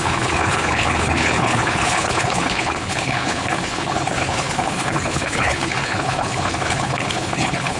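Thai red curry in coconut milk boiling in a pan: a steady bubbling with many small pops.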